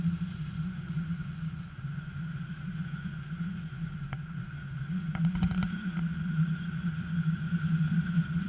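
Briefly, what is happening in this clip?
Car driving on a gravel road.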